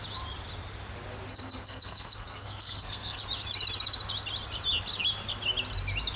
early morning, Co. Clare, Ireland
(sort of) morning chorus, wandering in a field